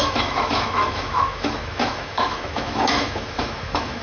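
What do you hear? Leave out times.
A spatula scraping and tapping against a nonstick frying pan while a thick mixture is stirred: scattered light clicks.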